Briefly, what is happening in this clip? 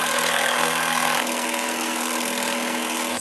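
Cordless drill running under load into a timber beam, in two runs.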